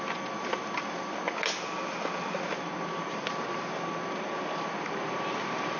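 Insects droning steadily in a high, thin continuous tone. A single sharp click comes about one and a half seconds in.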